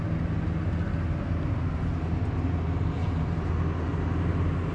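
Tractor engine running steadily, heard from inside the cab.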